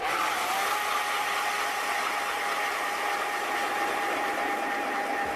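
ION battery-powered electric ice auger drilling through lake ice: a steady motor whine over the grinding hiss of the bit cutting ice. It starts suddenly, rises slightly in pitch as it spins up, then holds steady and begins to wind down at the very end.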